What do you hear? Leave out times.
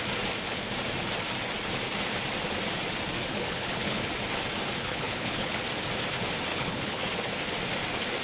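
Heavy rain falling steadily on a moving car, heard from inside the cabin as an even rushing hiss.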